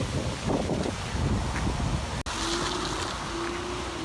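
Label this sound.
wind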